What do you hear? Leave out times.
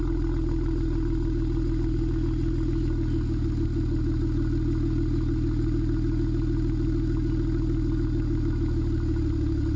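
Exhaust of a BMW 335i's N54 twin-turbo straight-six idling steadily through catless downpipes and a Remus Race axle-back with quad tips, heard at the tailpipes.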